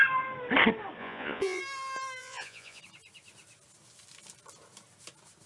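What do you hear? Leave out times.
Domestic tabby cats meowing.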